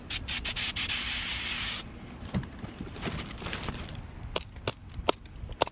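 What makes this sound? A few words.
spray can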